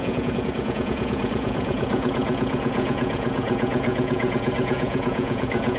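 Field Marshall tractor's big single-cylinder, horizontal-cylinder two-stroke diesel idling with a steady rhythmic beat, just after being started by hand.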